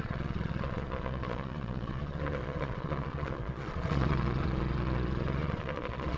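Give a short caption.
Small vehicle engine running steadily as it drives slowly over a muddy, rutted dirt track.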